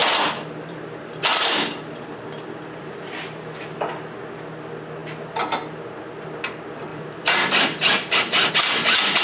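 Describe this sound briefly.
Impact wrench hammering in bursts on the lower strut bolts of a rear suspension, working them loose.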